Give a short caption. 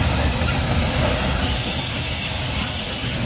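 Coal hopper cars of a freight train rolling past at close range: a steady rumble of steel wheels on the rails.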